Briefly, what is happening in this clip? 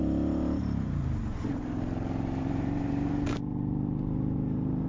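Motorcycle engine pulling through the gears while riding: its pitch climbs in repeated sweeps and drops back at each upshift.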